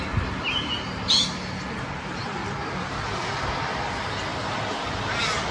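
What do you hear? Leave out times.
Steady hiss of heavy rain.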